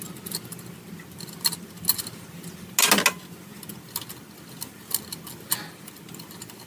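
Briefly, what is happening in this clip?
Small metallic clicks and clinks as hands and tools work among an engine's exposed camshaft, rocker arms and hydraulic lifters.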